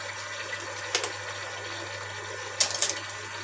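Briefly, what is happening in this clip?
PVC tarpaulin being handled and smoothed by hand at a sewing machine: scattered crinkles and light knocks.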